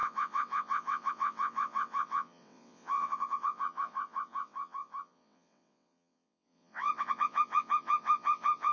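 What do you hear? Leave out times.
Zebra dove (perkutut) singing.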